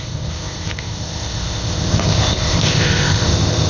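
Steady low electrical mains hum, with three faint clicks.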